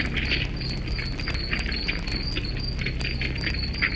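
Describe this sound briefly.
Wood fire crackling with irregular snaps and pops.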